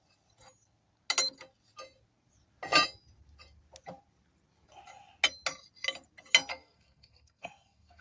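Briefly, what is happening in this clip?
Scattered metallic clicks and clinks of a large open-end wrench being fitted to and worked on a nut of a Yanmar TF160 diesel engine.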